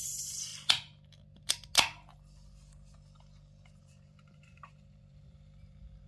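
Aluminium can of pale lager being opened by its ring-pull tab: a sudden pop and hiss of escaping carbonation that fades over about a second. Three sharp clicks follow, the metal tab being worked.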